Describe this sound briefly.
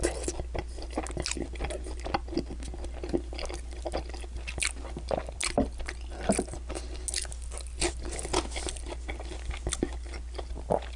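A man biting and chewing a ranch-dipped fried chicken wing.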